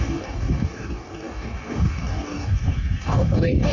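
Small ride-on drift kart rolling and turning on rough asphalt, a steady low rumble of its wheels on the road.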